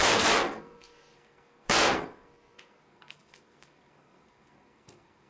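Two pistol shots about two seconds apart, blanks fired from a prop pistol during a take, each a sharp bang that rings on briefly in the room. A few faint clicks from the gun being handled follow.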